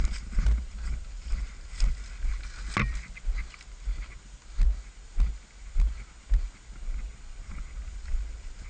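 Footsteps walking over dry leaves and gravel, each step a dull thud, about two steps a second. A single sharp crack, the loudest sound, comes about two and a half seconds in.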